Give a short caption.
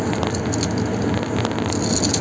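Road and engine noise of a moving vehicle, heard from the vehicle itself.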